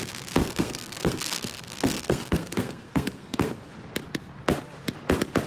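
Aerial fireworks firing in rapid succession: a dense, uneven string of sharp bangs, about three a second, as shots with glittering tails lift and burst into stars overhead.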